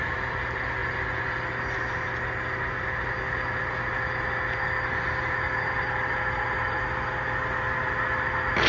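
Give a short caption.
Steady drone of a model EMD diesel locomotive consist's engine sound as the train works downgrade: a constant hum with a few steady tones that does not rise or fall.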